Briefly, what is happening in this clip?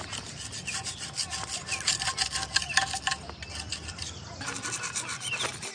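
Hand scrubbing and scraping on the glazed surface of an old sink, in rapid back-and-forth strokes with a few short pauses.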